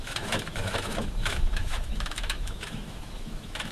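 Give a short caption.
Metal tent-stove chimney pipe being worked onto its elbow joint: irregular clinks, knocks and scraping of metal on metal as the section is pushed and twisted into place.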